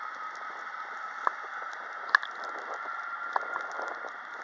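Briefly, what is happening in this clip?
Far-off roar of an Airbus A320-232's IAE V2500 turbofan engines at take-off thrust: an even rushing hiss with a faint high whine that rises slightly, slowly fading as the jet rolls away and lifts off. Scattered sharp clicks break through it.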